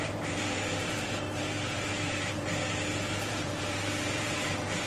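LED UV flatbed printer running, its print-head carriage shuttling across the bed with a steady whirring hum that dips briefly about once a second.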